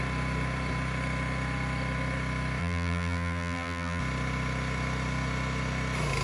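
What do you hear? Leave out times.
Craftsman pressure washer's small engine running steadily.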